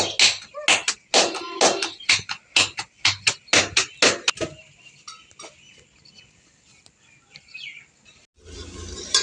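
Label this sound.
dough slapping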